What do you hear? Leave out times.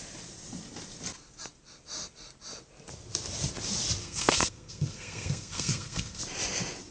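Breathy rustling close to the microphone, with a few sharp knocks.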